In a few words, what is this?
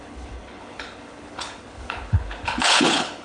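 impact driver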